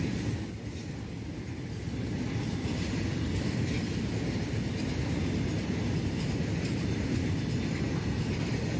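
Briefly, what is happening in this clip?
A long freight train of petroleum tank wagons rolling past: a steady rumble with a rapid clatter of wheels on the rails.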